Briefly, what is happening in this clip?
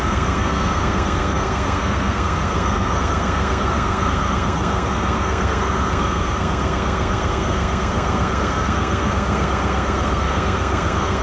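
Diesel trains running steadily in the station: an unbroken low engine rumble with a constant hum over it.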